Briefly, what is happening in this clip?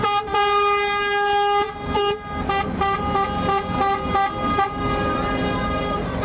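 Truck air horns blowing as trucks drive past.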